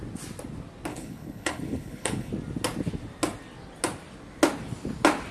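Hammer blows on the timber formwork of a concrete column, a steady run of about nine strikes roughly two every second, the last two loudest.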